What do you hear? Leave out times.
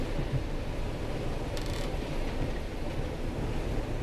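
John Deere 9400 Maximizer combine running steadily while shelling corn, a loud, even rumble.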